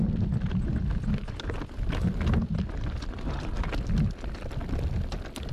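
Wind buffeting the action camera's microphone, over the frequent knocks and rattles of a Commencal Meta TR 29 mountain bike rolling down a rocky trail.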